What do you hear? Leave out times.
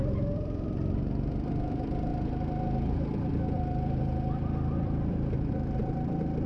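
Go-kart's small engine running steadily as the kart drives around the track, heard from on board.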